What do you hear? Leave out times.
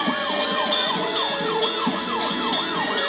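Police siren in a fast yelp.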